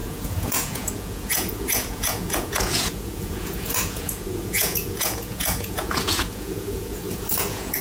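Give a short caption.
Barber's scissors snipping through wet, curly hair: faint, sharp cuts in quick, irregular runs.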